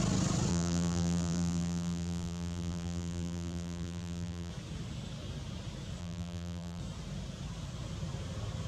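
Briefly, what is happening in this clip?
Road traffic, running steadily, with two louder vehicle passes.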